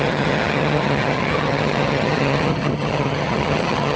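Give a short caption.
Niagara's Horseshoe Falls: a huge volume of water plunging over the brink into the basin, heard as a loud, steady, dense rush of falling water.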